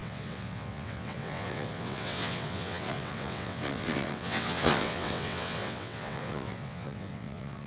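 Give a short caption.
Tracked excavator's diesel engine running steadily as its bucket tears into a wood-frame building, with several loud crashes of splintering timber and falling debris.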